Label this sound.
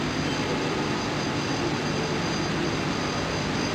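background noise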